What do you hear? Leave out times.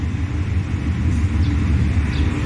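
GE diesel-electric locomotive drawing a passenger express into a station.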